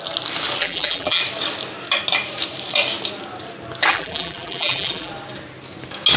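Hand kneading flour dough in a steel bowl: a soft rustle of flour and dough, broken by irregular sharp clinks as glass bangles and a ring knock against the bowl, several close together near the end.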